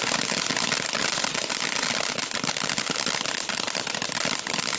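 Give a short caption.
Popcorn M341 ground fountain firework burning, a steady hiss full of dense crackling.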